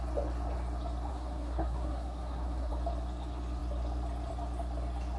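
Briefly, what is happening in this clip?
Aquarium sponge filter bubbling steadily, with many small bubble pops over a constant low hum.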